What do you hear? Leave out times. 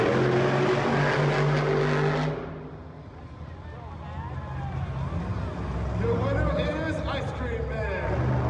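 Monster truck engines revving hard and racing, loud and rising and falling in pitch.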